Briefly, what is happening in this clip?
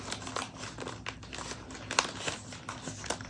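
Paper and packaging crinkling and rustling in irregular short crackles as items are handled out of a mail box, over a faint steady hum.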